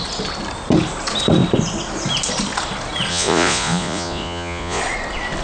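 Tomato sauce sloshing as it is spooned over meat in a pan, with two sudden dull thuds about a second in and half a second later. Short high chirps sound now and then.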